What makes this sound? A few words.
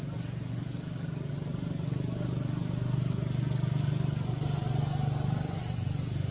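vehicle engine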